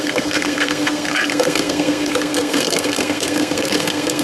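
Typing on a computer keyboard: quick, irregular keystroke clicks over a faint steady hum.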